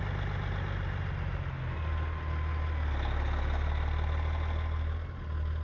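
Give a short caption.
Vehicle engine idling: a steady low drone that shifts in pitch a few times, heard from inside a stationary pickup's cab.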